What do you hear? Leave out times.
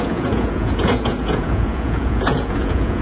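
Caterpillar tracked excavator's diesel engine running steadily, with many sharp cracks and knocks scattered throughout as the bucket works through cut brush and branches.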